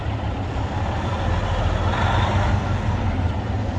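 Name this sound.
diesel truck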